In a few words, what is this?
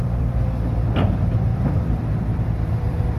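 excavator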